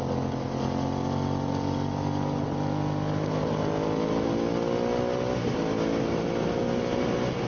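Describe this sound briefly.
Motorcycle engine heard onboard at speed, its pitch climbing under acceleration and dropping back several times as the rider works through the gears, over a steady rush of wind noise.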